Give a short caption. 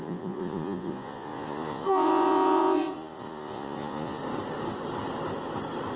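Diesel locomotive engine running with a steady pulsing hum.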